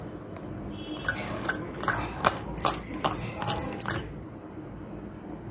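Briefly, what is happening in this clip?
Plastic spice packet crinkling and tapping as masala is shaken out of it over the chicken.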